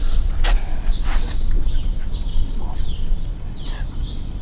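Outdoor ambience of birds calling in short, repeated falling chirps over a steady high insect trill, with two sharp clicks about half a second and one and a half seconds in.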